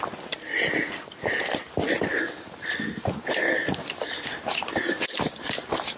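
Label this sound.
footsteps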